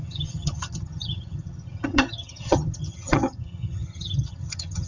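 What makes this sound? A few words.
tire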